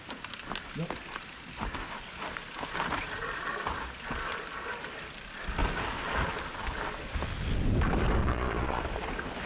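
Mountain bike descending a steep dirt trail: tyres running over dirt and leaf litter, with many sharp clicks and knocks from the bike rattling over the rough ground. A low rumble of wind and bumps on the helmet microphone grows louder in the second half.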